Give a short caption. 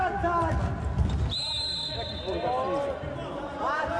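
Players and spectators shouting in an echoing sports hall during an indoor football game, with the ball thudding on the court and against feet.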